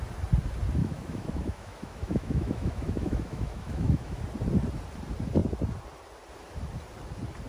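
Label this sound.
wind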